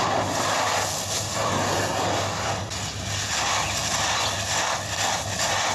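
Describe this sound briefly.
Dry, coarse sand crushed and crumbled in bare hands and poured back onto a sand pile: a steady gritty crunching and trickling made of many small crunches.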